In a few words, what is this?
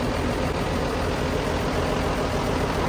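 truck engine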